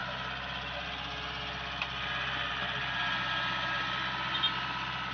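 Kubota DC-70 Pro combine harvester's diesel engine running steadily as the tracked machine creeps forward, a low hum with a steady whine above it. A faint click comes about one and a half seconds in.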